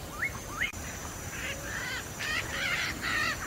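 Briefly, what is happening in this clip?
Male barred antshrike singing: three runs of quick repeated notes, each speeding up and growing louder, the last one sliding slightly down in pitch.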